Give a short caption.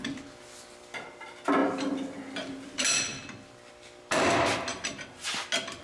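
Steel tools and parts clanking and knocking at irregular intervals, with some sharp metallic strikes, as a ball joint is worked into a truck's front axle knuckle. A faint steady hum runs underneath.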